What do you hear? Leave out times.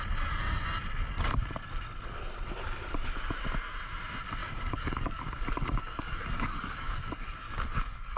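Talaria Sting electric dirt bike being ridden on a rough dirt trail: the electric motor's whine shifting in pitch with speed over a steady rumble of wind on the microphone.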